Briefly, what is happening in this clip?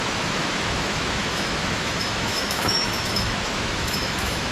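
Steady low outdoor background hiss.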